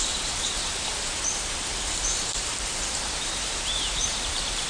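Woodland ambience: a steady low hiss and rumble with a few short, high bird chirps scattered through, and one faint click about two and a half seconds in.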